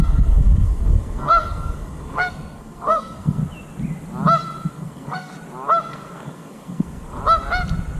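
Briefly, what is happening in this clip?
A goose honking over and over, about a dozen short calls, some in quick pairs.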